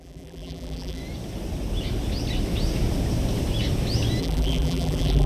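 Outdoor ambience fading in: a steady low wind rumble with small birds chirping repeatedly. Near the end, the faint steady tones of the noon chime begin.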